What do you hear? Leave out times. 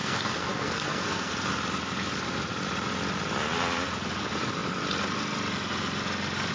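Motorcycle engine running steadily as the bike is ridden slowly along a muddy dirt trail.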